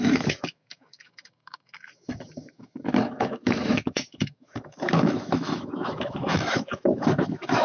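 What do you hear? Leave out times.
A cardboard box being opened by hand and a clear plastic display cube being lifted out and set down.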